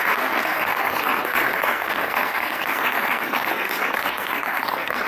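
A large seated audience applauding: many hands clapping steadily together.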